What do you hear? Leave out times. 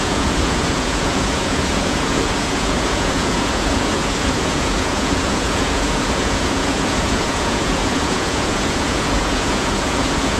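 A steady, even rushing noise that does not change, like flowing water.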